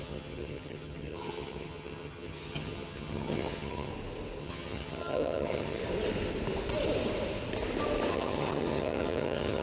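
A sepak takraw ball being kicked during a rally: a few sharp, hollow knocks, the loudest just before the end, with players' shouts and calls in between in a large hall.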